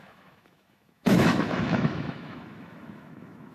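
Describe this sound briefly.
5-inch aerial firework shells being fired from a mortar tube.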